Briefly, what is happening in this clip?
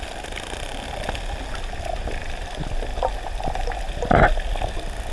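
Underwater water noise: a steady low rumble and hiss with a few sharp clicks.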